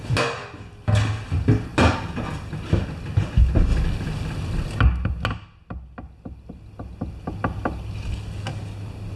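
Sharp metallic knocks and clunks as parts of an opened MTD lawn tractor transaxle are handled on a wooden bench, then a run of light, even clicks, about four or five a second, as its gears are turned by hand.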